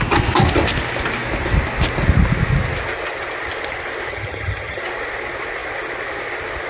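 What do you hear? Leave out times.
VHS cassette being inserted into a VCR: a series of clicks and clunks as the cassette is pushed in and the loading mechanism takes it.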